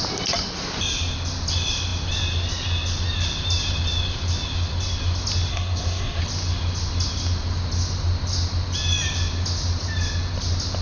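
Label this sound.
shotgun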